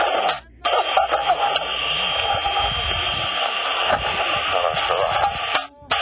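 Radio static: a steady, loud hiss squeezed into a narrow radio-like band, cutting out abruptly twice, about a second in and near the end, like a squelch closing between transmissions.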